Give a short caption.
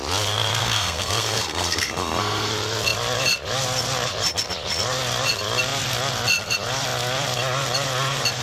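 Gas-powered string trimmer running hard while cutting tall grass, its engine speed stepping up and down as the throttle is worked.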